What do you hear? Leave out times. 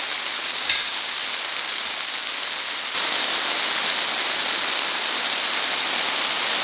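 A few light wooden knocks and clicks as a slatted wooden camp table and gear are handled.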